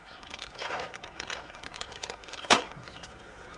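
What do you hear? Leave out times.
Plastic bag of mushroom spawn crinkling and rustling as it is handled.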